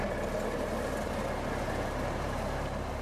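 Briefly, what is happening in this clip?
Diesel semi-truck engine running steadily at low speed as the tractor pulls an empty flatbed trailer around.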